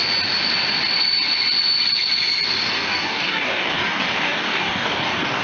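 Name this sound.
train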